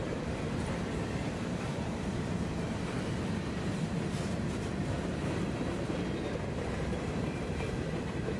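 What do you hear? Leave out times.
Freight train of covered hopper cars rolling past close by: a steady rumble of steel wheels on rail.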